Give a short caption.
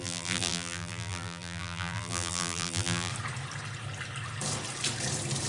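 Tap water running hard into a stainless steel sink, splashed about by a young chimpanzee playing in the stream, with repeated surges of splashing.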